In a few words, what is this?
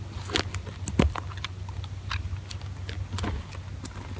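clicks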